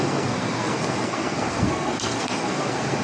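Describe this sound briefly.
Steady background hum, with a few short clinks and scrapes of a metal spoon in a serving bowl as boiled beans are tipped in and stirred through chickpeas and potato.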